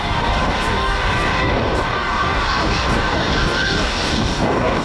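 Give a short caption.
Four-engine Airbus A340 jet airliner on low final approach.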